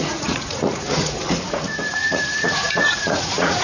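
A quick, irregular series of knocks, about three or four a second: ingredients (garlic, onions, tomatoes) being pounded for eel soup. A thin, steady high whistle sounds for about a second and a half in the middle.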